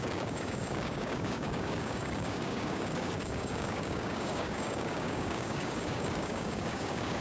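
Boeing CH-47 Chinook tandem-rotor helicopter at close range lifting off: its rotors and engines run loud and steady, with a thin high whine held throughout.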